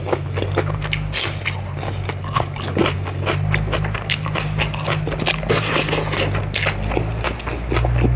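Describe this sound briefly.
Close-miked eating sounds: a person chewing and biting mouthfuls of rice and leafy greens, with frequent crunches and many quick mouth clicks.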